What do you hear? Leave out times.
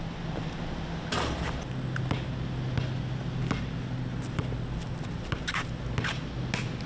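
Basketball dribbled on an asphalt court.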